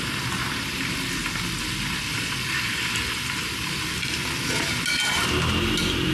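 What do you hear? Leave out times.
Mutton pieces frying in hot ghee in a copper pot, a steady sizzle; the ghee has turned clear and the meat's water has cooked off.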